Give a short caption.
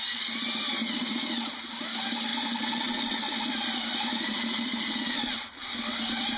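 Corded electric drill driving a 1-inch wood paddle bit through the thin steel side of a paint can, running steadily with a fast rattle as the bit bites the metal.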